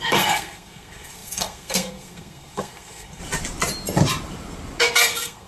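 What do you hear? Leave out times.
Utensils knocking and scraping in a stainless steel hotel pan as pineapple chunks are squashed, in scattered single knocks with a cluster a little after the midpoint.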